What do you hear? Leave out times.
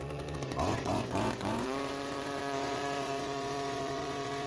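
62cc two-stroke earth auger engine at full throttle as the auger bores into soil, revving up and down before settling into a steady high-speed drone.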